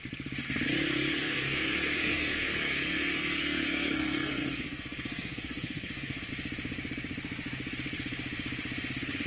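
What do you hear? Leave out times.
Enduro dirt bike engine running and revving under load as it rides through a shallow river.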